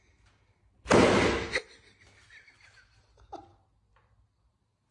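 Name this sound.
pool noodle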